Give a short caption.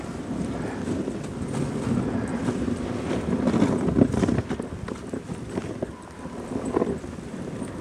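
Dog sled running over packed snow behind a husky team: the runners sliding and crunching on the trail, with many irregular small knocks and the dogs' paw-falls, and some wind on the microphone.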